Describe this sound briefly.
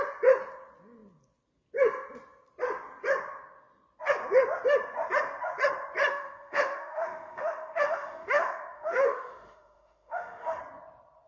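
Hunting dog bay-barking at wild boar, holding them at bay.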